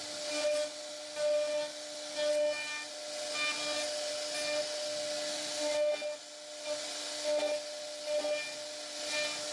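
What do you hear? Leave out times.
CNC wood router carving a relief pattern into a wooden plank: the spindle gives a steady high-pitched whine over the hiss of the bit cutting the wood.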